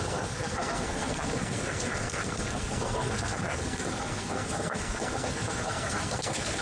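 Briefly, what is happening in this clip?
A flock of domestic ducks calling, scattered short quacks over a steady background hiss.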